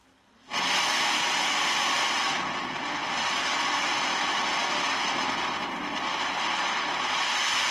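Rocket cracker firework burning in place and spraying sparks, a loud steady hissing rush that starts suddenly about a second in and holds, dipping slightly for a moment around the third second.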